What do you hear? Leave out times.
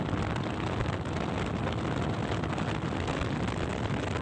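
DTM 150 dirt bike engine running at a steady pace while the bike rides along a road, mixed with wind rumbling on the microphone.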